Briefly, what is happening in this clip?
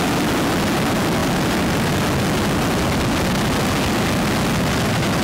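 The whole stock of a fireworks show detonating at once, set off together by a computer error: one continuous, dense blast of explosions with no separate bangs, so loud that the recording is overloaded throughout.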